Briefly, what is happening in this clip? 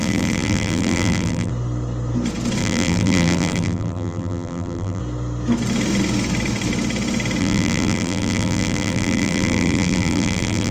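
Singer industrial sewing machine running, stitching fabric into ruffles with a gathering presser foot.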